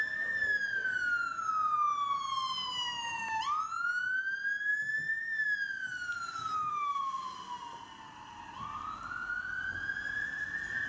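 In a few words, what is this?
siren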